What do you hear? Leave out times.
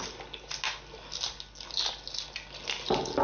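Hard-boiled eggs being cracked and peeled by hand: irregular crackling and small clicks of eggshell, with chewing.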